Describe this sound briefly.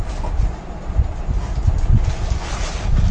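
Cardboard packaging and plastic wrapping handled while a stainless steel frying pan is unboxed.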